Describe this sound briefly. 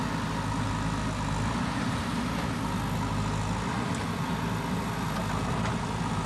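Diesel engine of a JCB backhoe loader running steadily under work, with a few sharp knocks spread through.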